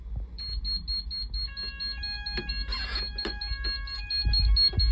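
Fire alarm sounders going off, set off by a manual call point operated with its test key. A rapid pulsing high beep starts about half a second in, and a second later several other sounders join on different tones, some steady and some on-off, out of time with each other. A brief rattle comes about three seconds in.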